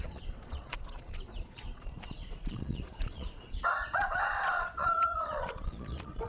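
A rooster crows once, a single call of about two seconds starting a little past the middle. Small sharp clicks are heard throughout.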